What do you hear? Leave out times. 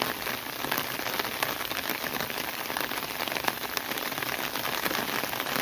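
Steady rain falling on rice paddies and flooded ground, an even hiss throughout.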